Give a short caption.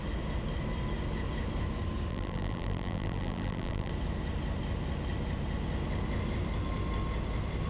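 Diesel-electric freight locomotive running under load while hauling a coal train, heard close up from its own side.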